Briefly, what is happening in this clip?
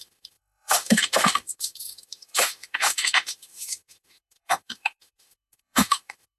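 A long wooden stick prying and jabbing at loose, crumbling rock lodged in an overhang: irregular crunches, scrapes and knocks in short clusters with quiet gaps, as the rock breaks apart.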